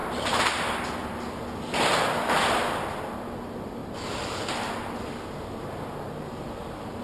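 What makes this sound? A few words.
airsoft gun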